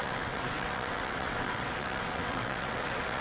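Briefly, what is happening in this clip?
Onboard sound of a Bixler RC foam plane in flight.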